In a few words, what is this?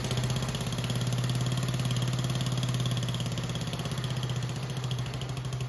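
mower engine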